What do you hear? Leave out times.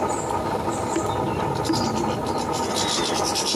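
Female great spotted woodpecker pecking at a tree stump: sharp wooden taps in short clusters of two to four.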